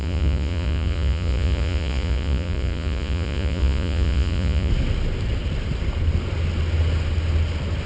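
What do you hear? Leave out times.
Steady low rumble of a motor cruiser's engines as the boat moves slowly ahead.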